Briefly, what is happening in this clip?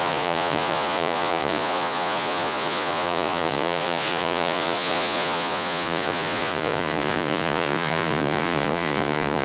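Motorboat engine running at a steady speed with a constant low hum, under rushing water and wind buffeting the microphone.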